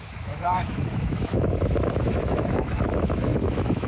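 Strong wind buffeting the microphone, with small waves lapping on a lakeshore. A brief pitched call sounds less than a second in.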